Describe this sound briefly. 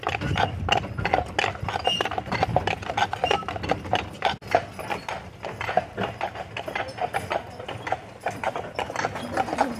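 Two harnessed draft horses' hooves clip-clopping steadily on asphalt as they pull a wagon.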